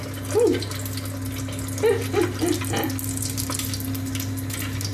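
Hot oil sizzling and crackling in a small saucepan as a cold salt-cod fritter is lowered in with a fork and fries.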